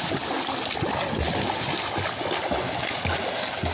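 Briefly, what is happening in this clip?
Floodwater splashing and sloshing, with small irregular splashes as people move through it.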